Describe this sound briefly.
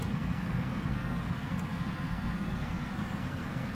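A steady low rumble of background noise, with a few faint, sharp clicks scattered through it.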